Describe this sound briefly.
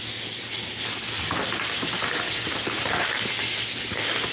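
Hot oil frying in a skillet, a steady sizzle.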